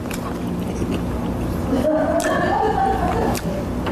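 A man eating a mouthful of grilled fish, with a held, humming voice of enjoyment from about two seconds in and a few light clicks of chopsticks.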